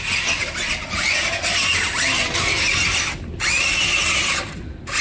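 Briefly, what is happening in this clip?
Electric drive motor and gearbox of a Grave Digger Freestyle Force RC monster truck whining, the pitch rising and falling with the throttle.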